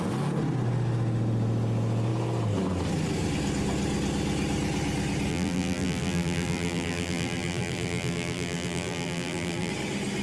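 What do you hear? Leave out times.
A BMW M4's twin-turbo straight-six revving briefly.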